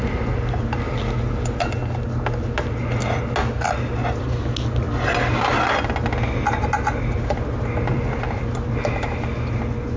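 Irregular sharp metal clicks and clinks of circlip pliers and a steel circlip being worked onto a Lambretta kickstart shaft, busiest around the middle, over a steady low hum.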